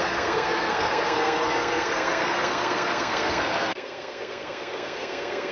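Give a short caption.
G scale model freight trains running on elevated track: a steady rolling rumble of wheels and motors, with a high, wavering squeal, typical of wheel flanges on curved track.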